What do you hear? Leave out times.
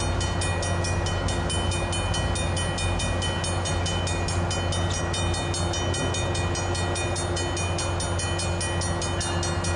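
BL20GH diesel-electric locomotive running steadily with a constant low rumble.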